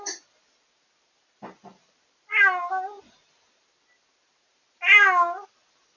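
A rescued former stray cat crying at night: three long meows about two and a half seconds apart, with two short low sounds between the first two.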